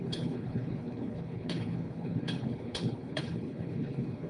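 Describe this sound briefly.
Metal spatula clinking and scraping against a steel wok during stir-frying, sharp irregular clinks scattered over a steady low rumble.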